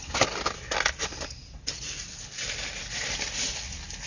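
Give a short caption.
Paper food wrappers and a paper bag crinkling and rustling in irregular bursts as the food is packed away.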